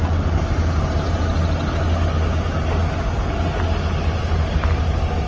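1986 Ford F-150's 5.0-litre V8 idling steadily with a low, even rumble.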